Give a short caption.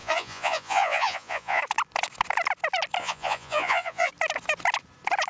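Rapid, high-pitched chattering voice, like speech played back fast with the low end gone, mixed with light clicks of metal latch parts being fitted together.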